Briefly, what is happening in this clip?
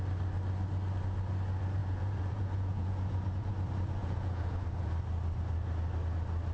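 Cessna T-41's 210 hp engine and constant-speed propeller droning steadily, heard inside the cockpit with airflow noise over the cabin.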